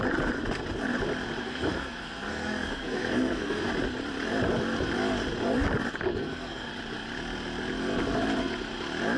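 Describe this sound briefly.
Dirt bike engine running under way on a rough trail, its pitch rising and falling with the throttle, heard from on the bike.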